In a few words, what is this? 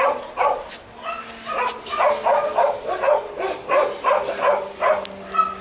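dog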